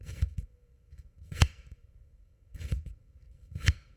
Sound effects > Objects / House appliances
250726 - Vacuum cleaner - Philips PowerPro 7000 series - Opening and closing handle valve
7000, aspirateur, cleaner, FR-AV2, Hypercardioid, MKE-600, MKE600, Powerpro, Powerpro-7000-series, Sennheiser, Shotgun-mic, Shotgun-microphone, Single-mic-mono, Tascam, Vacum, vacuum, vacuum-cleaner